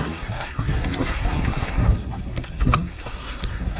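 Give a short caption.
Wind buffeting the microphone and water slapping against a plastic kayak hull, with scattered light clicks and knocks from the tackle.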